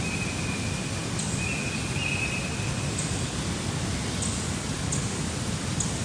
Soundscapes > Nature
Distant Birds
Birds singing in the distant canopy of Prairie Creek Redwoods State Park in California. Early October.